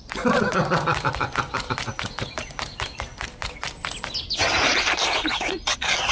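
A run of irregular, sharp clicks and ticks, several a second, with a brief hiss about four and a half seconds in.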